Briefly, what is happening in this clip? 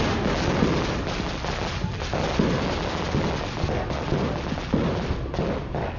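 Many fireworks going off at once: a dense, unbroken run of overlapping bangs and crackling pops, near and far, with a ground fountain firework spraying crackling sparks close by.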